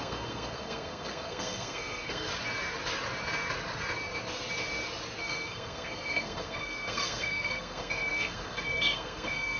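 Reversing alarm on a BharatBenz 2823C tipper truck beeping steadily about twice a second, starting about one and a half seconds in, with a few short hisses of air.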